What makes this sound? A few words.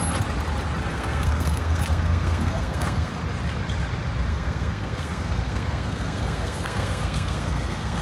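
vehicle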